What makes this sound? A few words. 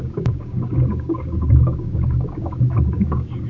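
wind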